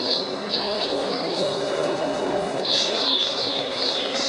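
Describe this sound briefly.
Birds chirping and twittering in quick short phrases.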